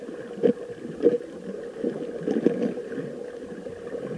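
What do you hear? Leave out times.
Muffled underwater water noise picked up by an action camera held underwater: a steady low sloshing and gurgling, with scattered small knocks and clicks.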